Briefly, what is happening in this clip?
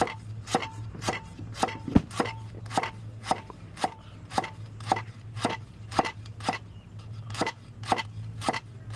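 Heavy cleaver slicing lemongrass stalks on a round wooden chopping block.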